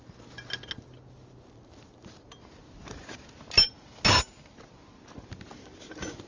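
Steel-on-steel handling of a homemade bandsaw mill's idle-wheel mount: light clicks of a wrench working the adjuster bolts. About three and a half seconds in come two sharp metal clanks with a high ringing tone, the second longer, then more small knocks as the wheel assembly is pushed on.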